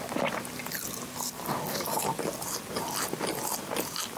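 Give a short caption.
Close-miked chewing of moist kinako and chocolate-chip scones: many small, wet mouth clicks and smacks.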